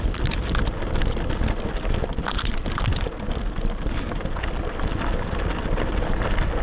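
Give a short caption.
Mountain bike riding over a rough gravel track, heard from a camera mounted on the bike: a steady rush of wind and tyre noise with the bike and camera rattling, and a few sharp knocks from bumps.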